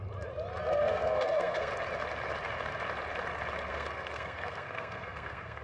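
Audience applause with a few cheers and a whoop about half a second in, heard faintly through a live-stream feed, tapering off over several seconds.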